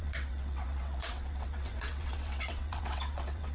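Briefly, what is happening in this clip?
Paperboard skincare box being opened and handled: scattered light clicks and rustles of the cardboard flaps.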